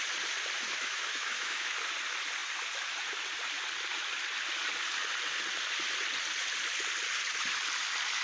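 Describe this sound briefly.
Small waterfall and stream: water rushing in a steady, even noise with no break.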